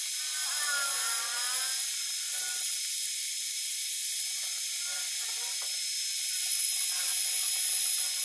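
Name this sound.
lathe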